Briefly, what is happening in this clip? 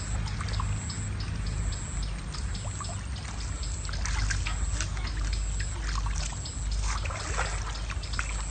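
Shallow pond water splashing and trickling as a man wades and feels along the bank with his hands in the water.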